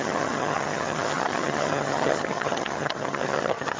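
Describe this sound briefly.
Floodwater rushing along a street and cascading through gaps at the foot of a wall: a steady hiss of running water.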